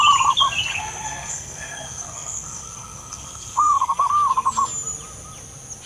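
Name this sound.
zebra dove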